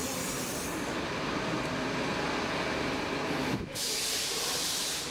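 Stockholm metro C14 train: steady rumble inside the car at the platform, broken off about four seconds in and followed by a brighter, steady hiss.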